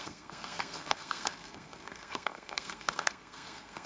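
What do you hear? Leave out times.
Photo prints being handled and leafed through by hand: stiff paper rustling and slipping against paper in short, irregular clicks and crinkles.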